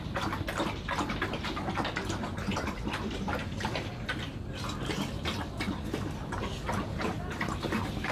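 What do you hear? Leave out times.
Two XL American bully dogs eating from stainless steel bowls: a steady run of quick clicks and slurps.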